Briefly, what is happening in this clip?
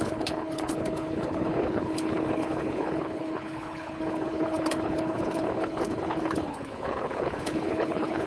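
A fishing boat's motor runs as a longline is hauled in.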